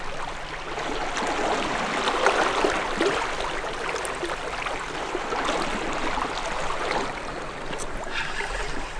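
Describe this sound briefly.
Small waves lapping and trickling against a rocky sea shore, an uneven, splashy water noise that rises and falls.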